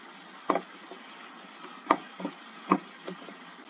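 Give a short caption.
Computer keyboard keystrokes.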